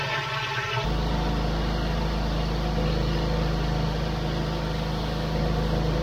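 Pressure washer engine running steadily with the spray hiss of a 20-inch Whirlaway rotary flat surface cleaner working over paving. About a second and a half in the sound changes abruptly to a deeper, stronger steady hum, and it cuts off sharply at the end.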